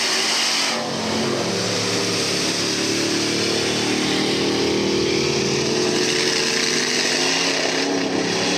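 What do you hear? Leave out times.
Mud-racing pickup truck engines revving hard, the pitch rising and falling as the trucks run through a mud pit. The engine noise is continuous and loud.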